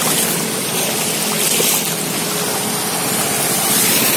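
Motorcycle engines running as bikes ride through floodwater, with the water washing and splashing around them. The sound grows louder near the end as a motorcycle passes close by.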